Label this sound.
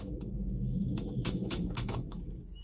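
hand saw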